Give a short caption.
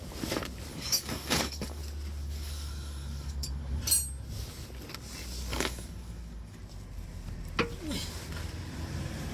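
Hammer blows on metal while driving out a stuck drive shaft.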